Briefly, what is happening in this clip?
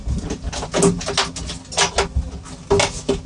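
Plastic tool cases and power tools being set down and slid onto plywood workbench shelves: an irregular run of clunks, knocks and scrapes.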